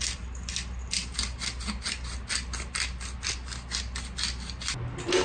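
Spice grinder being twisted over the dish, clicking in a steady rhythm of about four grinds a second. Near the end comes a single clunk as an oven door is pulled open, with a low steady hum behind it.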